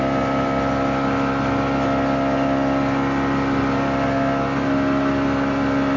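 Boat engine running steadily at an even speed while the boat travels, heard from on board: a constant, unchanging engine hum.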